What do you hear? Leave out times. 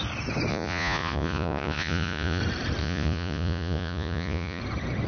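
Electric motor of a SKYRC SR5 1/4-scale RC dirt bike running on a 3S 11.1-volt battery, whining as the bike drives over dirt.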